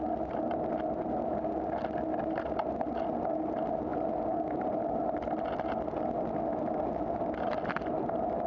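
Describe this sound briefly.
Steady, muffled rumble of wind and road noise from a moving bicycle.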